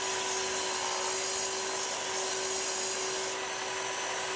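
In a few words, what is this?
miter saw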